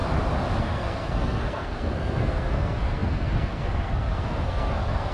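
Wind buffeting the microphone over surf breaking on the shore: a steady rushing noise with a heavy low rumble.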